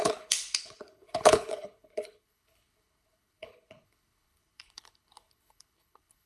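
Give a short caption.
Small plastic bottles and caps being handled: scattered sharp clicks and rustles.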